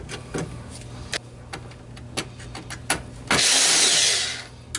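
Drill-driver spinning a screw out of the iMac's copper heatsink plate for about a second, starting about three and a half seconds in and trailing off as it stops. Before it, scattered light clicks and taps of the bit and tools being handled.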